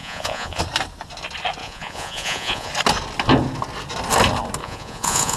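A Cessna 172's front seat being moved and a person leaning into the cockpit: a series of knocks, clunks and rustling, with two louder thumps about three and four seconds in.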